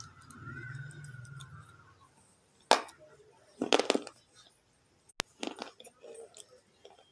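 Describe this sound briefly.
Slate pencil being bitten and chewed close to the microphone: sharp dry crunches.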